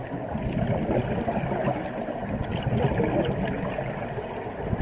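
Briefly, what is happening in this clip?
Underwater ambience heard through a diving camera's housing: scuba divers' exhaled bubbles gurgling and rushing continuously, muffled and fluctuating.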